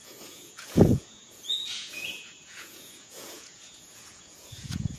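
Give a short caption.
A few short, high bird chirps in forest, over soft footsteps and handling rustle.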